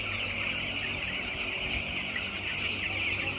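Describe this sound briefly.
A large flock of young broiler chicks peeping continuously, a dense, steady chorus of high cheeps.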